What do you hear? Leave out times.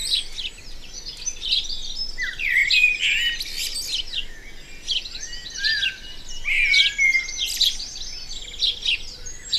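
Garden birdsong: several small birds singing and chirping, a steady stream of short, high, sliding notes and trills.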